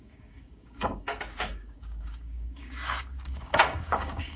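Pages of a hardcover picture book being turned by hand: a few soft knocks, then paper swishes as the pages go over.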